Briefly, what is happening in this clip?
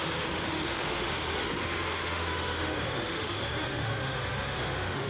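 Belarus 510 tractor's diesel engine running steadily as the tractor drives and works its front loader bucket.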